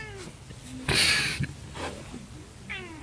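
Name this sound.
cat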